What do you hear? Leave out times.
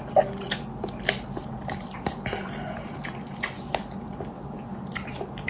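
A person eating instant noodles with a fork.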